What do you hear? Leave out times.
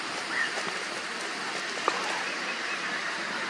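Outdoor ambience: a steady hiss.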